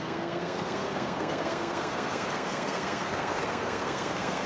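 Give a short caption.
Motorcycle engine on the move.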